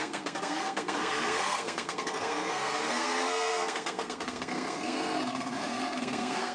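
Jawa Pionýr 21's 50 cc two-stroke single-cylinder engine running and being revved on the throttle. Its pitch climbs and falls a few times, the highest rev about three and a half seconds in, and the sound cuts off suddenly near the end.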